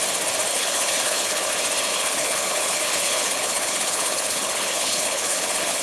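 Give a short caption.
Medical helicopter running on the ground with its rotors turning, a steady engine and rotor noise while it waits to take off.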